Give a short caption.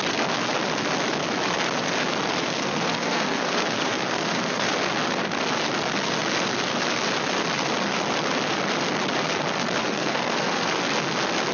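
Yellowfin 24 bay boat running at speed on Yamaha outboard power: a loud, steady rush of wind and water noise that does not let up.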